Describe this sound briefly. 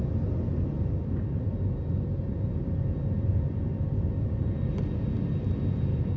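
Cabin noise of an Airbus A320-family twin-engine jet airliner taking off: the engines at takeoff power as the plane lifts off and climbs, a steady, deep rushing noise.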